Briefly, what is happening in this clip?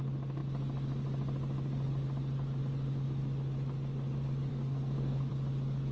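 Helicopter in flight heard from inside the cabin: a loud, steady drone of engine and rotors with a strong, unchanging low hum.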